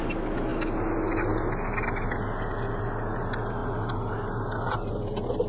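Light clicks and scraping of a hex key and hands working the bolts of a motorcycle's air cleaner cover, over a steady rushing background noise with a low hum.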